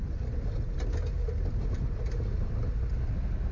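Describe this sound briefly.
4WD vehicle driving along a rough dirt track: a steady, loud low rumble of engine and tyres, broken by frequent small knocks and rattles from the bumps.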